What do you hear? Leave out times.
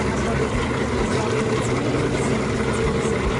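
A fishing boat's engine running with a steady low hum.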